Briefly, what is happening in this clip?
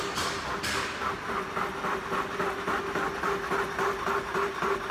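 San Rocco MEC 80 horizontal boring machine running under cut, with a steady motor and gearbox hum.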